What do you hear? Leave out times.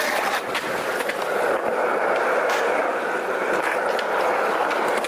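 Skateboard wheels rolling over rough asphalt: a steady rolling rumble with a few sharp clicks along the way.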